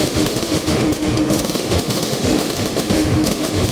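Aerial fireworks bursting overhead in a dense barrage: a continuous, rapid crackle of many small pops.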